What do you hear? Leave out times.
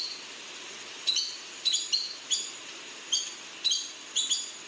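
Buff-banded rail calling: short, sharp, high-pitched notes, often in quick clusters of two or three, repeated over and over above a steady hiss.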